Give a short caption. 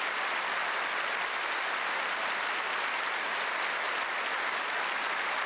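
Large audience applauding, a dense, steady clapping.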